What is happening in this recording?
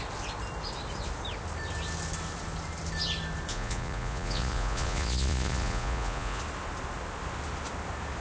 Wing flaps flying many bird feeder sparrows blue jays NOTL 181224
Winter birds at bird feeder, flying eating, calls, wide stereo spaced EM172s. Niagara-on-the-Lake.
wing, flying